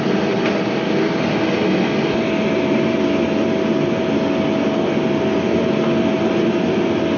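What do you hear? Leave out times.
Hand hammer striking a glowing bowie knife blade on an anvil.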